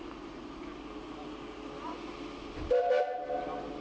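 Steam locomotive whistle: one blast of about a second, starting about three seconds in.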